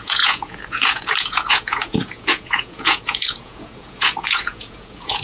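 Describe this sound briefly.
Close-miked chewing of loaded nachos.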